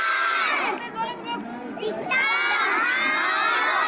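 A group of young children shouting together in two loud bursts, the second starting a little past two seconds in.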